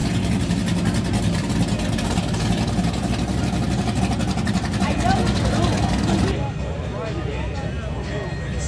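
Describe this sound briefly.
A classic car's engine running with a steady low drone as the car rolls slowly past, over people talking.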